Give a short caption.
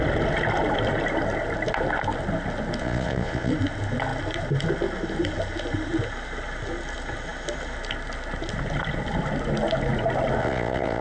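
Underwater ambience on a coral reef heard through the camera housing: a low, shifting wash of water sound that swells and fades slowly.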